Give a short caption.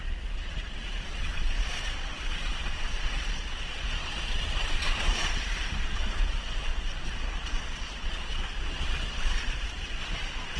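Water rushing and splashing down an open waterslide flume as a rider slides through it, heard close up with wind rumbling on the microphone.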